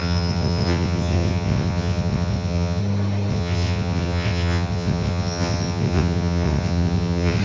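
Steady low hum of a bakery's bread oven and its running machinery, with scattered light knocks and clatter as loaves are handled.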